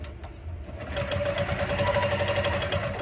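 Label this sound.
sewing machine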